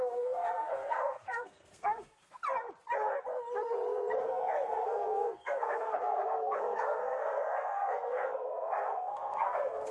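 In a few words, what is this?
dog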